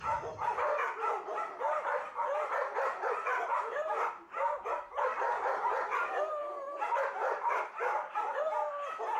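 Small dogs barking and yipping in quick succession, several short high barks a second, with a couple of longer wavering whines in the middle.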